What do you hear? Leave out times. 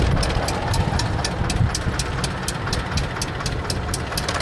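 Engines of old farm tractors running as they drive past one after another.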